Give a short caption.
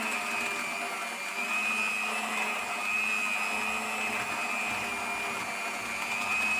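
Electric hand mixer running steadily, its beaters whisking cake batter in a plastic bowl.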